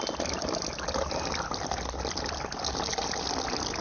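Battery acid pouring in a thin stream from a lead-acid car battery's filler hole into a plastic tub, a steady trickling splash.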